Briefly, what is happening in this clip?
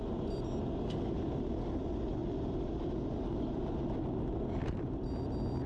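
Wind rushing over the microphone of a bicycle-mounted camera while riding at about 20 mph: a loud, steady low rumble.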